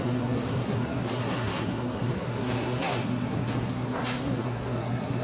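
Steady low hum of a room's air conditioning and ventilation, with two brief sharp noises about two and a half and four seconds in.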